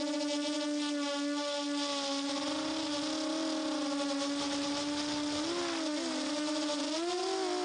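Brushless motors and propellers of an RCX 250 racing quadcopter whining steadily, picked up by its onboard camera along with a rush of air. About two-thirds in the pitch wavers and splits into several close tones as the motors change speed, then rises near the end.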